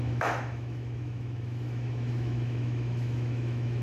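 One sharp chop of a large knife through raw chicken into a wooden cutting board, about half a second in, over a steady low hum.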